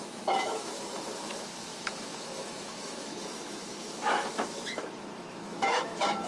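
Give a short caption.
Beef butter rice frying in a pan: a steady sizzle, with a few sharp knocks of a utensil against the pan as it is stirred.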